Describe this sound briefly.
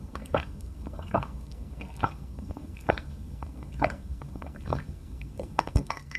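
Gulping iced barley tea from a glass.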